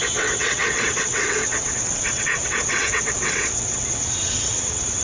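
A man panting and gasping in fright, a quick run of breathy huffs for about three and a half seconds before it dies away. Steady high cricket chirring runs underneath.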